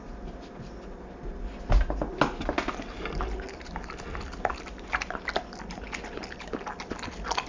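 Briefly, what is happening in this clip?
A dog licking and chewing raw ground food off a wooden cutting board.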